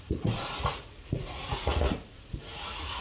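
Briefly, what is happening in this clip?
Hands rubbing and smoothing cotton wax-print fabric on a tabletop, a scratchy rustle broken by several soft knocks.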